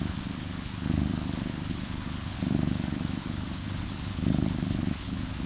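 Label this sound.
cat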